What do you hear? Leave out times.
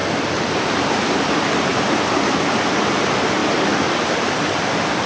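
Steady rush of running creek water.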